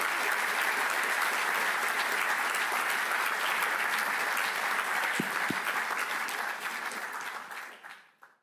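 Audience applauding at a steady level, then dying away and stopping shortly before the end.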